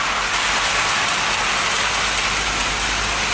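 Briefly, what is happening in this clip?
00-gauge model trains running on the layout.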